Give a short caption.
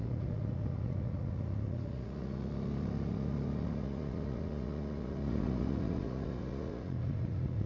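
BMW F850 GS Adventure's parallel-twin engine heard from the rider's seat, with wind noise.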